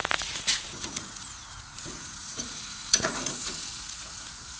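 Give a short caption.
Chicken breasts and steaks sizzling over hot charcoal on a grill grate, a steady hiss.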